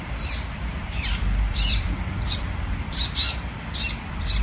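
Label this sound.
cardinal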